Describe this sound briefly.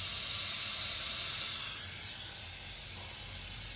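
Gas torch flame hissing steadily while it heats the copper tubing of an opened refrigerator compressor.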